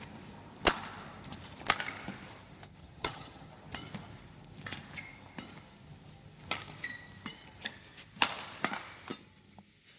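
Badminton rally: the shuttlecock is struck by rackets with a sharp crack roughly every one to two seconds, with brief shoe squeaks on the court floor between shots. The hitting stops about nine and a half seconds in, and a single knock follows near the end.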